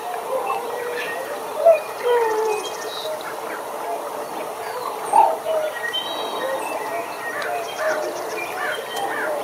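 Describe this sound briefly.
A flock of swans calling on the water.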